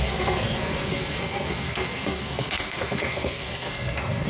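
A pack of gravel bikes riding off together: a steady hiss of tyres and wind with the mechanical ticking of freewheel hubs. A few sharp clicks come nearly three seconds in.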